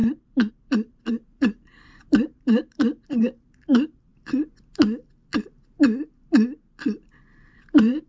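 Glugging mouth sounds made in the throat: short, low gulps repeated in a steady rhythm of about two to three a second, broken by two brief pauses.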